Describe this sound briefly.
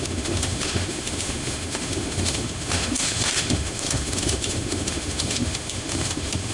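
Wood fire crackling: irregular sharp pops and snaps over a low steady rumble.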